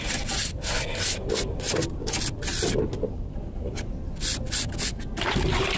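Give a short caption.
Hands rubbing and scrubbing a wet rubber drain valve plug from a twin-tub washing machine in quick, repeated strokes, with a couple of short pauses.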